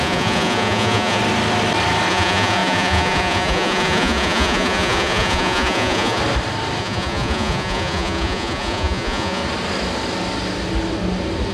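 Generator engine running steadily, heard after its repair. It becomes slightly quieter about six and a half seconds in.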